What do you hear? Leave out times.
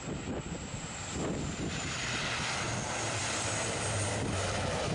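Bombardier Dash 8 Q400 turboprop engines running at high power with their propellers droning as the airliner passes low along the runway and climbs away without landing.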